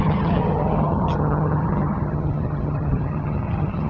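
A road vehicle passing along the street: a low engine hum with a steady tone, loudest for the first two seconds, then fading into low street rumble.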